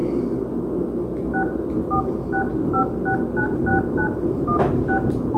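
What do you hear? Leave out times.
Touch-tone keypad beeps of a mobile phone as a number is dialed.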